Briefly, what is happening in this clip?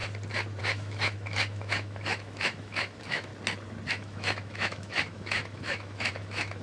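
Wooden pepper mill being twisted to grind pepper.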